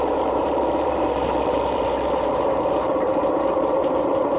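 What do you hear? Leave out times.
Yamaha Midnight Star 1900's V-twin engine running steadily under way, its pitch drifting slowly up and down with the throttle through the bends.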